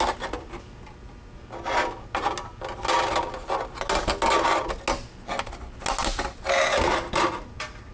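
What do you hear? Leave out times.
Brass saw screws, a wooden saw handle and a steel saw blade clicking and knocking together as the hand saw is reassembled, in scattered bursts of small taps, clicks and rubs with pauses between.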